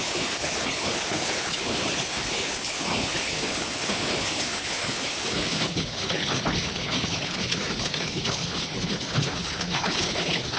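Hail and rain pelting a wet street, a dense clatter of countless small hits over a steady rushing hiss. The clatter turns sharper a little past halfway.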